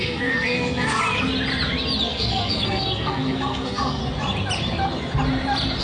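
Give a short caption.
Wild birds chirping and trilling in high, quick phrases.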